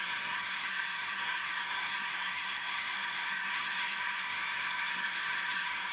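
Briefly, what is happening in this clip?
Electric countertop blender running steadily, grinding wet chutney ingredients into a paste.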